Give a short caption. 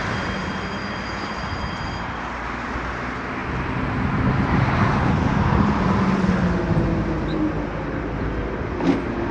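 Vintage K-type tram approaching and pulling in to a stop.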